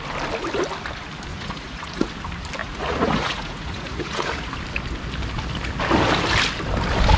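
Legs wading through shallow river water, sloshing and splashing irregularly about once a second, with a longer, louder slosh near the end, over the steady rush of the flowing river.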